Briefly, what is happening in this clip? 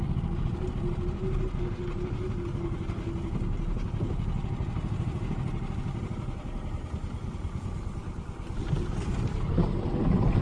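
Golf cart driving off-road over grass and through brush, its motor running with a steady low hum.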